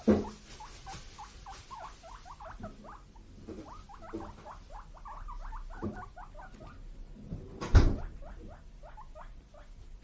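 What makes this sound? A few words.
guinea pig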